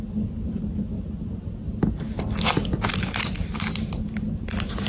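Trading-card pack wrapper crinkling and tearing as a pack is opened. Crisp crackles start about two seconds in and grow busier.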